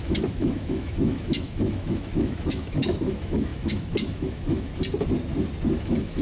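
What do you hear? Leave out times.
1943 Davenport-built steam locomotive running along under steam.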